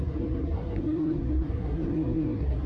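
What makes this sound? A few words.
machine hum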